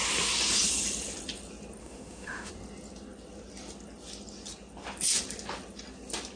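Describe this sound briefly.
Eating crab with the hands: wet sucking and smacking at shell pieces.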